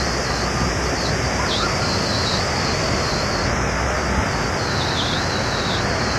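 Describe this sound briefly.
Steady rushing of water pouring over a small concrete weir into a river.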